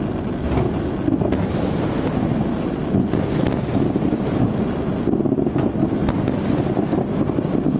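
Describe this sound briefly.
Aerial fireworks display: shells bursting one after another in an unbroken run of bangs and crackle, with no pause.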